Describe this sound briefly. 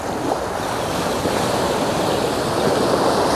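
Small waves breaking and washing up onto a sandy beach.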